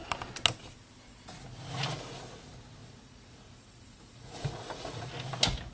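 Handling sounds of an air fryer on a sliding appliance caddy on a countertop: a few light clicks and knocks near the start and again near the end, with a soft brushing sound about two seconds in.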